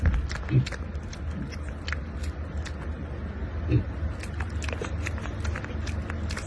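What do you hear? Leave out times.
Mini pig chewing and smacking its wet mouth close up: a run of small, irregular clicks over a low steady hum.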